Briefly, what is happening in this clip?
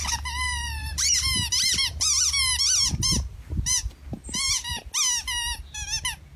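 Squeaky toy squeaking over and over as a Staffordshire bull terrier chews on it, in quick runs of high, wavering squeaks with short gaps between.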